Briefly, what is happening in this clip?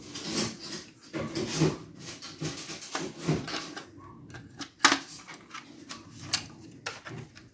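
Plastic packaging bags crinkling and rustling as parts are unwrapped.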